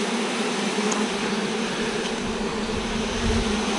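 Honeybees buzzing around an open hive: a steady, even hum. A low rumble swells briefly about three and a half seconds in.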